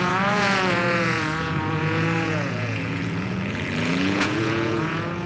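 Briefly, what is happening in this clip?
Several demolition derby compact cars' engines revving up and down as they spin their wheels and ram each other in the mud.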